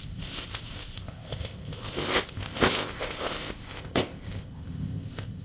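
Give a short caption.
Plastic Shein mailer bags crinkling and rustling as clothes are pulled out and handled.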